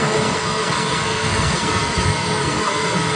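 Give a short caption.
Steady mechanical hum, like a fan or air conditioner running, with a faint constant tone and low rumble underneath.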